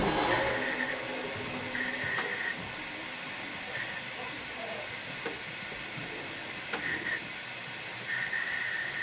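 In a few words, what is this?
train wagon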